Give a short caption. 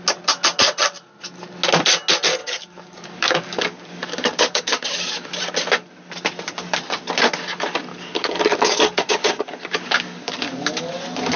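Cordless impact driver rattling in short repeated bursts as it backs out screws and bolts, with knocks and clatter of plastic body panels being handled between the bursts.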